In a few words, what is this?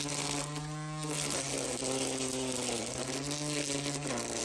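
string trimmer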